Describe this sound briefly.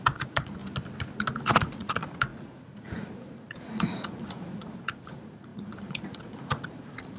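Typing on a computer keyboard.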